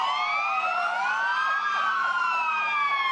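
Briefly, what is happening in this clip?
Several fire-engine sirens wailing at once, out of step with one another, their pitches rising and falling over each other, over a faint steady low hum.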